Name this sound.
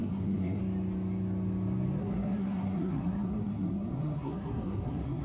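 drag car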